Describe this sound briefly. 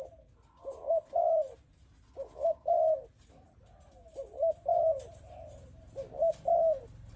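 Young spotted dove of the 'Malaysia' cooing strain calling over and over.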